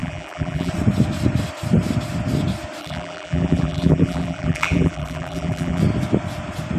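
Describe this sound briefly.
Steady hum of a fan with irregular low rumbling over it, like wind or handling noise on a phone's microphone held close.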